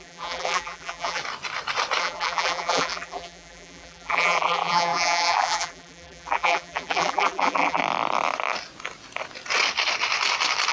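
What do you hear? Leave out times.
Close-up handling of a coin purse: crinkling and rustling with sharp little taps and clicks, coming in long stretches with short pauses between.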